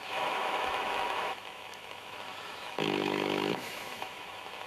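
Nordmende Elektra valve radio's loudspeaker hissing with shortwave static as the dial is turned across the band. About three seconds in, a station's pitched sound breaks through for under a second.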